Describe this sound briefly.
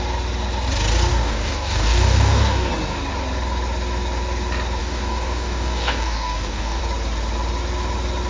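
Daewoo G20SC LPG forklift engine running steadily, revving up and falling back several times as the truck manoeuvres.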